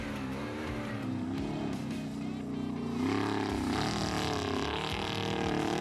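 Off-road race car engine revving hard, its pitch swinging up and down through the gears. It gets louder and fuller about three seconds in as the car comes closer.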